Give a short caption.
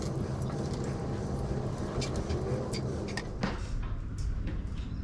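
Light metal clicks and clinks from a steel I-beam trolley and its threaded rod being handled and fitted together on a wooden workbench.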